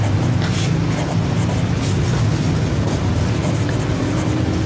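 Pen writing on paper: faint scratchy strokes as words are written by hand, over a low steady hum.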